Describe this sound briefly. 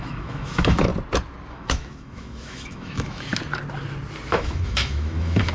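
Sea-Doo jet ski's seat and hatch covers being fitted and latched shut: a series of sharp knocks and clatters.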